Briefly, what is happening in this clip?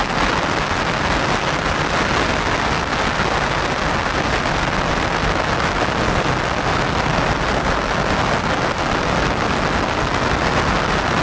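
Heavy rain falling steadily and evenly, with no letup.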